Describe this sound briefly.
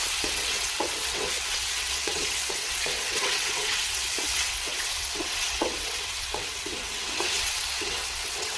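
Goat liver pieces sizzling in a frying pan.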